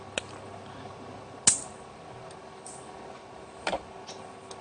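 Small sharp clicks and taps of tiny metal parts being handled on a board: micro bearings and a small steel tool tapping and being set down. The loudest click comes a little under two seconds in, and a quick double click comes near the end.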